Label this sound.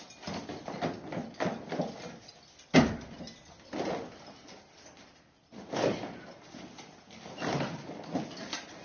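hammer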